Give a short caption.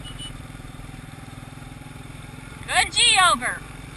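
ATV engine running steadily at low speed.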